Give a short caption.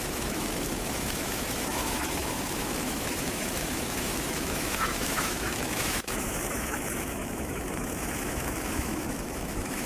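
Steady, even hiss of blizzard wind, with no distinct events.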